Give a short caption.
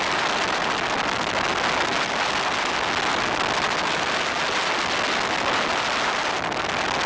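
Helicopter in flight heard from inside the cabin: a steady, even rush of engine, rotor and air noise with no change in level.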